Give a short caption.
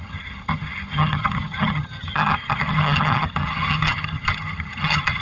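Handling noise from an action camera held close to a jacket: rustling and scraping with frequent small knocks and clicks.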